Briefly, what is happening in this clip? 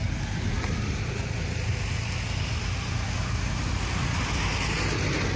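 Road traffic: a motor vehicle passes.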